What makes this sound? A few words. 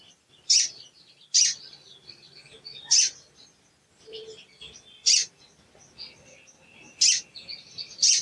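sunbird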